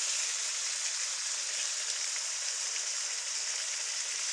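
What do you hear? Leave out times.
Onions, green chillies and fresh tomato slices sizzling steadily in hot oil in an iron kadai, with a few scrapes and knocks of a slotted steel spatula as the pan is stirred.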